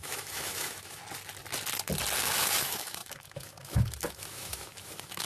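Plastic wrapping on packets of loom bands crinkling as they are handled, loudest about two seconds in, with a single knock about four seconds in.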